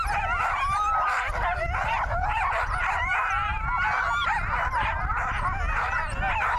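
A team of sled dogs barking and yelping over one another without a break, many voices at once. It is the excited clamour of dogs held in the starting chute, eager to run.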